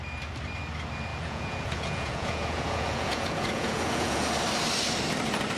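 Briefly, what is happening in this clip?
British Rail Class 45 'Peak' diesel locomotive, its Sulzer twelve-cylinder engine under power, approaching and passing with a train of coaches.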